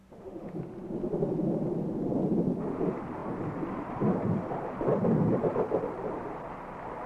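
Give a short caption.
A low hum with a few faint short calls.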